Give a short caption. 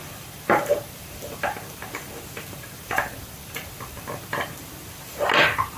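Nylon paracord strands rustling and sliding against each other and the fingers as a knot is threaded and tightened. Scattered soft clicks and scrapes.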